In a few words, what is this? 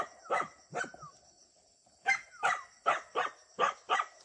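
dog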